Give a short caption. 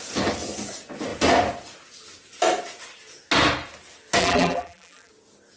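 A small refrigerator part being washed in a kitchen sink: repeated knocks and clatters as it is handled, with tap water running in stretches.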